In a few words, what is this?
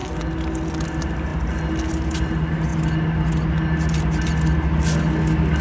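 train horn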